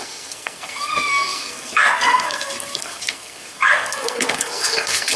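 An animal calling: three drawn-out cries that bend in pitch, the loudest about two seconds in and falling away at its end, over light clinks of metal parts being handled.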